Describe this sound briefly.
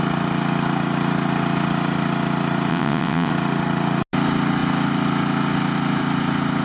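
Small engine of a portable water pump running steadily at a constant speed.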